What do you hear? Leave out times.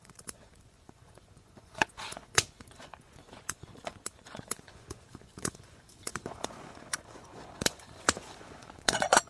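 Irregular sharp pops and crackles from a wood fire in a folding steel camp stove, along with a knife slicing onion on a cutting board.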